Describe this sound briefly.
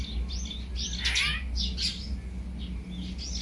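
Small songbirds chirping and twittering in quick, overlapping short calls.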